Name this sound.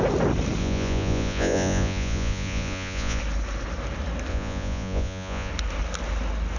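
wind noise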